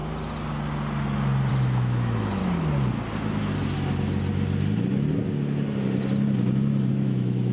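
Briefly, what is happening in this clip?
Porsche 911's flat-six engine running loud at high revs as the car is driven hard past. Its note drops and climbs again several times as it changes gear.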